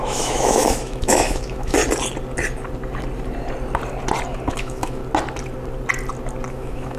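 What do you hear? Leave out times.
Close-up eating sounds of a man slurping and chewing instant cup noodles, with small clicks of a fork against the cup.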